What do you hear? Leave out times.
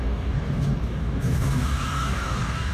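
Two short blasts of the cab car's Nathan K5LA horn, heard muffled from inside the train over the steady rumble of the multilevel coach rolling on the rails.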